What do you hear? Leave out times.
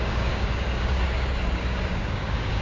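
Heavy military diesel trucks running and driving off a ship's ramp onto a quay.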